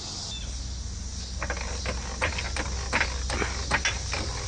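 Hydraulic floor jack (a Pittsburgh 3-ton low-profile rapid-pump jack) being pumped by its handle to lift the car at its jack point, giving a run of irregular metallic clicks and clanks.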